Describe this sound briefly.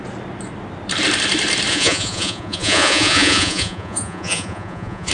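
Sewing machine stitching a seam in blouse fabric in short runs.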